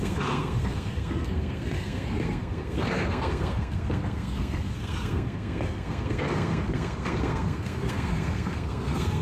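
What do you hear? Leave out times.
Freight train of covered hopper wagons rolling slowly past.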